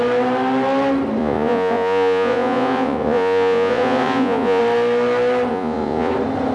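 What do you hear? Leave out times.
Kawasaki Ninja H2R's supercharged inline-four engine running hard while the bike stands still.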